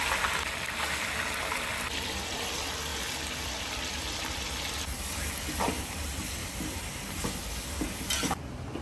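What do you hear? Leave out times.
Chunks of meat frying in hot oil in a kazan cauldron, a loud sizzle with scrapes and clicks of a metal ladle stirring.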